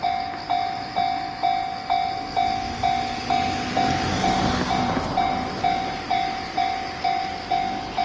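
Japanese railway level crossing warning bell starting up and ringing steadily, about two strikes a second: the crossing signal that a train is approaching.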